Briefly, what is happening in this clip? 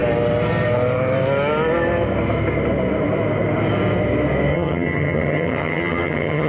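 Douglas DC-3's twin radial piston engines droning as the aircraft passes low overhead.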